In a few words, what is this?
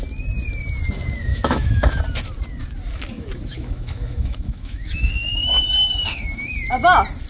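truck engine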